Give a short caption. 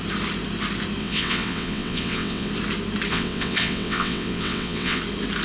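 Silicone spatula stirring a thick, wet corn, tuna and mayonnaise salad in a glass bowl.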